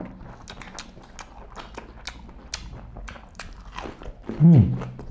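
Close-up mouth sounds of beef curry and rice being chewed with the mouth open: wet chewing, lip smacks and many short sharp clicks. About four and a half seconds in, a brief low vocal grunt that falls in pitch stands out as the loudest sound.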